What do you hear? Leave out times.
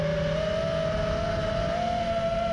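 FPV quadcopter's brushless motors whining steadily as heard from its onboard camera, the pitch shifting up and down with the throttle.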